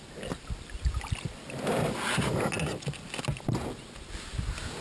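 A pike being brought out of the water into an inflatable rubber boat: splashing and rustling around two seconds in, then several sharp knocks, the loudest about three and a half seconds in.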